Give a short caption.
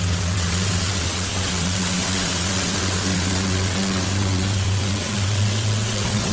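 Long-tail boat engine running steadily at speed, over water rushing and spraying from the wake along the hull. The engine note shifts slightly in pitch a few times.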